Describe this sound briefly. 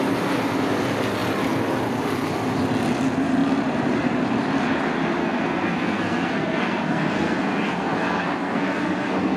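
A full field of Sportsman stock cars racing together on a short oval, their engines running at high revs in a loud, steady drone whose pitch swells and dips as the pack sweeps around the track.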